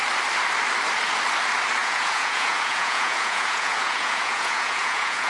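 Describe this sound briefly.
An audience applauding steadily.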